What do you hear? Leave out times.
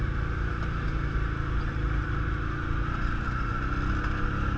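ATV engine running at low trail speed, heard from on board, its pitch shifting a little as it works over a rocky track. A few sharp knocks and some clatter come as the machine jolts over rocks.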